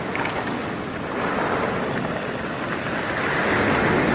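Sea surf washing onto a pebble beach, a steady rush that swells toward the end, with wind buffeting the microphone.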